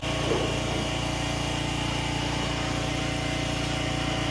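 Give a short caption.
Pressure washer running steadily, its water jet spraying onto an ATV's plastic fenders.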